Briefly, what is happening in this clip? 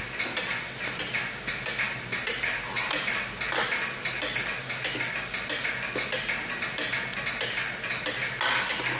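Junghans mechanical wall clock ticking steadily and evenly.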